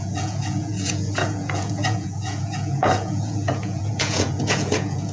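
Wooden spatula stirring and scraping grated coconut as it dry-roasts in a steel frying pan: irregular scrapes and rustles, with a sharper knock against the pan about two and a half seconds in. A steady low hum runs underneath.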